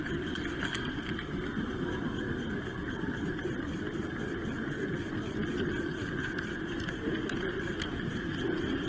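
Steady rolling rumble of a model train running along the track, picked up close by a camera riding on the train, with a few brief sharp clicks.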